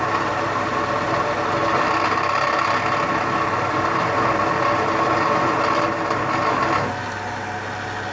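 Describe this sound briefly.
Pillar drill running, its bit cutting through a lathe drive dog held in a machine vise. The cutting noise comes and goes in three spells as the bit is fed in and eased off, over a steady motor hum.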